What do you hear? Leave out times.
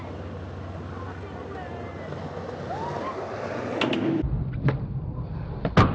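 Skateboard wheels rolling over the skatepark surface with a steady hum.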